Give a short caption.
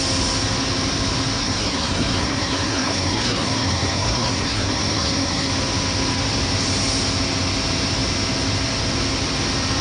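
1998 Giddings & Lewis 72-inch CNC vertical boring mill running under power: a steady machine hum with several constant tones.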